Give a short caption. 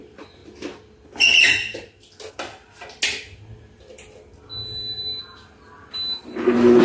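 Single-serve personal blender blending frozen watermelon chunks with lychees and a little water.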